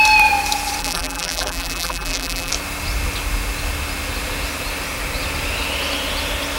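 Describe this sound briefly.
Rail yard background.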